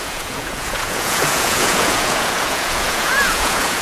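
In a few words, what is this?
waves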